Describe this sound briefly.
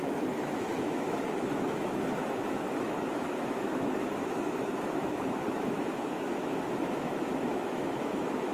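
Muddy river rushing through rapids: a steady, unbroken noise of turbulent white water.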